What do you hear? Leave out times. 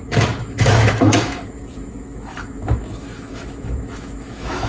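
Irregular small clicks, taps and knocks from small tools and parts being handled on a workbench during cassette-mechanism repair.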